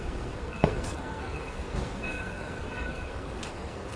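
City street background: a steady low rumble of traffic, with a sharp click about a second in and faint steady high tones on and off.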